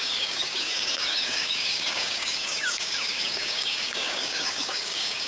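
Birds chirping and twittering many times over a steady high-pitched drone, a countryside ambience.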